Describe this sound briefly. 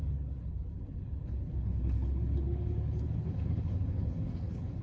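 Vintage 1938 Plymouth's flathead six-cylinder engine and road noise heard from inside the cabin as the car pulls away and picks up speed.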